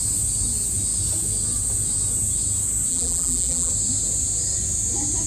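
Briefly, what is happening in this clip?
Cicadas buzzing in a steady, high-pitched summer chorus, with faint voices of people in the background.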